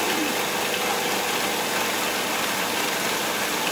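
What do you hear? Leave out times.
Magimix food processor running steadily, its blade churning a thick, sticky date-and-nut dough.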